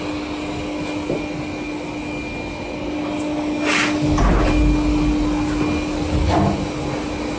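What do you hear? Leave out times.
Steady machine hum with a constant low tone and a faint high whine.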